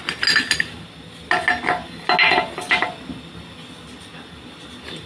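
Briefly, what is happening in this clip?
Metal engine parts being handled on a workbench.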